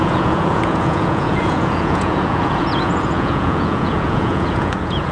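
A steady low rumble and hiss of outdoor noise, with a few short, high bird chirps from about two and a half seconds in and again near the end.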